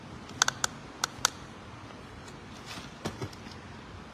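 Light clicks and taps against quiet room tone: five in a quick cluster from about half a second to one and a half seconds in, then two softer ones a little past three seconds.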